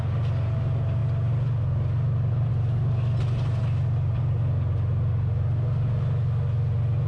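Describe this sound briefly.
Gator utility vehicle's engine running steadily while riding down a rough trail, with knocks and rattles over bumps.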